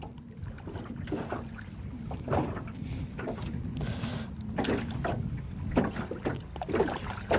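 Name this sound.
boat hull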